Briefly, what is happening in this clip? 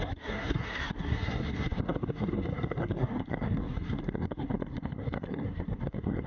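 Strong, gusty wind buffeting the microphone aboard a small sailboat, a loud, rough rumble that surges and dips continually.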